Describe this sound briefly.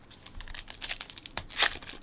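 A stack of Panini Contenders football trading cards being handled and flipped through, the cards sliding and scraping against each other.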